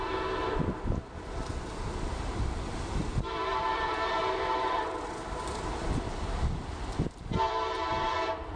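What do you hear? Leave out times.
A CSX freight locomotive's horn sounds four blasts: long, long, short, long. This is the standard grade-crossing signal. Afterwards the rumble of the double-stack intermodal train grows as it comes up and passes, with wind buffeting the microphone throughout.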